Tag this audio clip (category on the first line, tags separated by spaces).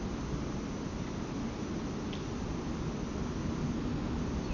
Soundscapes > Nature
data-to-sound soundscape sound-installation field-recording raspberry-pi weather-data alice-holt-forest Dendrophone modified-soundscape phenological-recording artistic-intervention natural-soundscape nature